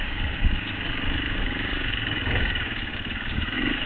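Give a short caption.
Beta 525 RS enduro motorcycle's single-cylinder four-stroke engine running as the bike rides a dirt trail.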